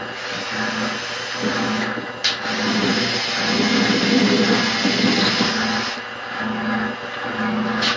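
Small bench lathe running, its tool taking a facing cut across a metal part, while a cordless drill drives the cross-slide feed screw as a power feed. The drill's whine stops about two-thirds of the way through, and the lathe keeps running.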